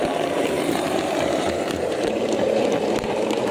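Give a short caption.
Model railway train running on the track.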